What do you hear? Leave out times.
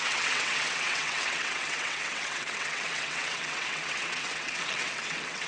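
A large concert audience applauding.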